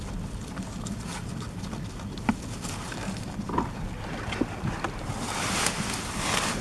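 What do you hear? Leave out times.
Wind rumbling on the microphone, with a few short soft crunches as a young goat bites and chews grass.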